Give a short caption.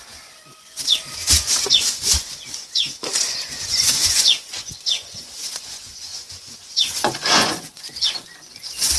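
Close rustling and scuffling of rabbits moving in straw bedding as a buck tries to mount a doe, mixed with the phone rubbing against fur and hay.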